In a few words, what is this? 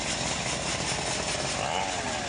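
sawmill engine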